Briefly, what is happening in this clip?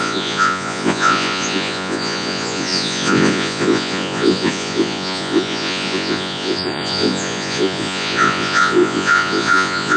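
Horse cantering on sand arena footing, its hoofbeats in a regular rhythm.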